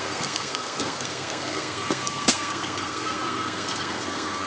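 Steady hum of an airliner's air-conditioning and power systems, with a thin high whine running through it. One sharp click about halfway through.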